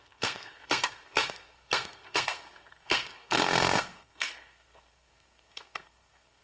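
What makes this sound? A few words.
paintball gun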